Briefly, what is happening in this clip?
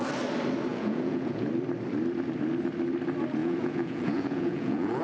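McLaren Honda MP4/4's turbocharged V6 race engine running.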